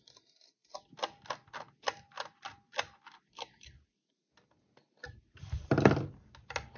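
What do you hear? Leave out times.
Small screwdriver working screws out of a plastic Seiza Blaster toy's shell, with runs of quick ticking clicks. Between them come scattered clicks and knocks of the hard plastic parts being handled.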